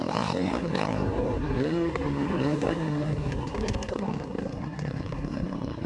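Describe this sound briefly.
Kawasaki KX450F's single-cylinder four-stroke engine revving up and dropping back again and again as the bike accelerates, shifts and rolls off for corners on a motocross track, heard from on the bike itself.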